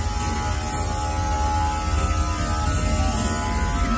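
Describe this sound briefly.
Handheld wireless nano mist atomizer running, a steady electric hum as it sprays an alcohol mist.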